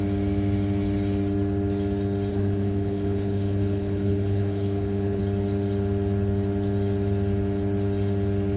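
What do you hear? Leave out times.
Electric potter's wheel humming steadily as it turns, with patches of hissing scraping from a wooden tool and fingers working the wet clay dish on the wheel.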